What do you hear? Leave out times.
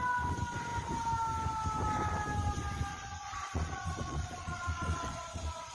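Fire engine siren with one long, steady tone that falls slowly in pitch, over a low rumble.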